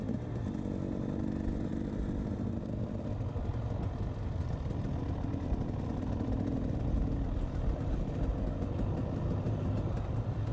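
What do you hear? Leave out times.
KTM 300 two-stroke dirt bike engine running under way, its pitch rising and falling with the throttle, heard from on the bike itself.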